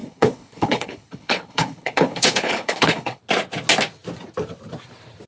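Wooden shipping crate being taken apart by hand: a dozen or so sharp, irregular knocks, clicks and rattles of the plywood side panels, cutting off suddenly near the end.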